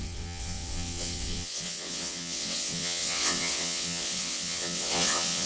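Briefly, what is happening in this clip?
Whole spices (black mustard seeds, cloves, black peppercorns) sizzling in hot desi ghee in a stainless steel pot while a steel ladle stirs and scrapes the bottom: the tempering (tadka) for a kadhi.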